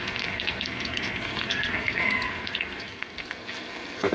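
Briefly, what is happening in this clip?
Garlic and onion sizzling in hot oil in a metal wok, with a metal ladle scraping and clinking against the pan now and then as they are stirred.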